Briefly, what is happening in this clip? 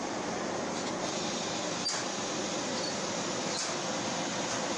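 Garlic grading machine running: garlic bulbs clattering along its belt conveyor and sheet-metal grading section in a steady, dense rattle over the motor noise.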